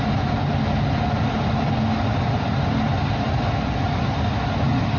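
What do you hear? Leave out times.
Steady low machine hum.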